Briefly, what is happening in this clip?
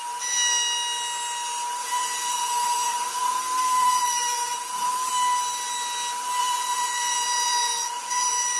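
Table-mounted router spinning a bearing-guided bit, cutting the edge of a wooden ring, with a steady high whine.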